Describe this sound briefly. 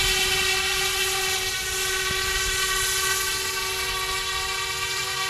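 YU XIANG F06 EC135 RC helicopter in flight.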